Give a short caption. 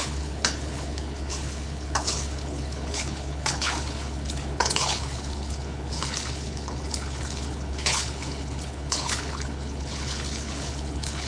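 Metal tongs tossing and stirring diced raw chicken coated in olive oil and seasoning in a stainless steel mixing bowl. The wet pieces squish as they are turned, with irregular clinks of the tongs against the bowl.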